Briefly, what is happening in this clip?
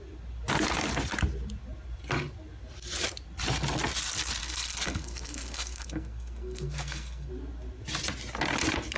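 Brown paper takeout bag rustling and crinkling in irregular bursts as food boxes, plastic cutlery and napkins are handled inside it, over a faint steady low hum.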